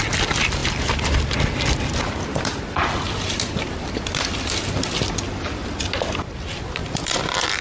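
Hands working loose soil, dry leaves and twigs, making scattered crunching and crackling with small sharp snaps. A cluster of louder cracks comes near the end.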